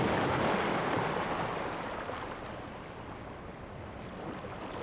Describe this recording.
sound of the tide, Small fishing port, Birdsong, Sound of the waves, Zoom H2n MS +XY